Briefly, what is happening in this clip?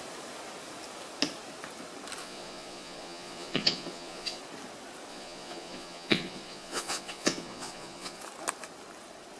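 Sharp knocks of a stone striking a coconut against a rock slab as a capuchin monkey pounds it to crack it open.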